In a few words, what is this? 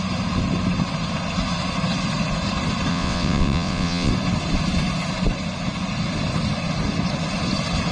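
combine harvester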